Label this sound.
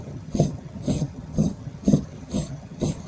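puppy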